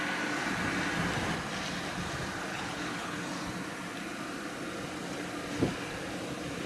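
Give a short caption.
Steady low drone of the car ferry Ferry Tsurugi's engines as the ship gets under way from the quay.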